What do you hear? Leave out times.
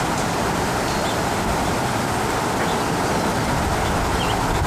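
Small birds chirping in short, scattered notes over a steady outdoor hiss and low rumble.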